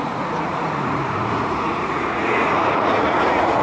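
A vehicle passing, its noise growing steadily louder and loudest near the end, over faint distant voices.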